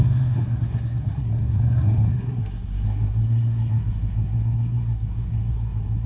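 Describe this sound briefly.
1978 Ford Bronco's V8 engine running slowly under load as the truck crawls up and over a rock ledge, with a low, steady rumble.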